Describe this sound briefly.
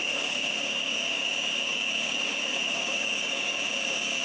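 Small electric food chopper running continuously, blending black beans, onion and garlic into hummus: a steady motor whine whose pitch creeps slightly higher.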